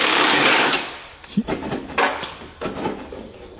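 A power tool runs hard for about a second as it spins out a bolt on a pickup's front fender. A few short knocks and clatters of metal being handled follow.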